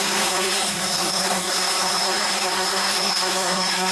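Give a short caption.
DJI Phantom 4 Pro quadcopter hovering low, its propellers giving a steady buzzing drone with a thin high whine on top. The pitch dips and swings a few times as the drone corrects its position.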